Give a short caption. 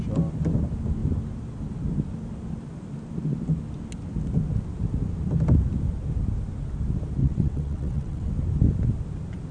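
Wind buffeting the camera microphone, a low rumble that rises and falls in gusts, with a few sharp light knocks.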